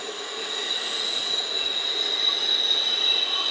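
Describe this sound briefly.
Autorack freight train's wheels squealing on a curve over the steady rumble of the cars, played back through a laptop's small speakers with no deep bass.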